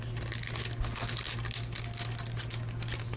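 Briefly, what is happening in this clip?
Plastic wrapping of a sealed trading-card box-topper pack crinkling as hands handle it, with many small irregular crackles throughout.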